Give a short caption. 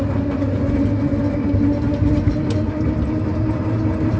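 Riding in an auto-rickshaw: a motor hum that climbs slowly in pitch as the vehicle gathers speed, over steady road rumble.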